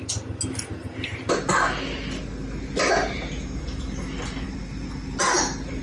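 Three loud crunches from tortilla chips being bitten and chewed, spaced a second or two apart.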